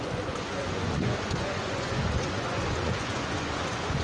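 Steady rain falling in a strong wind, with a few low thumps of wind gusting on the microphone.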